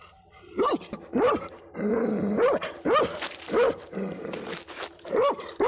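A dog barking repeatedly, about two loud barks a second, with a short lull near the middle. It is agitated by a grey rat snake.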